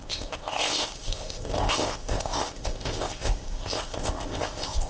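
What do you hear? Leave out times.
A person biting into and chewing crusty, crumb-coated round bread, with many short crackly crunches spread through the chewing.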